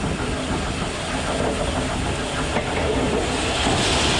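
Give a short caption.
BR Standard Class 5 4-6-0 steam locomotive 73156 running along the line, with the steady rumble and clatter of its wheels over the rails.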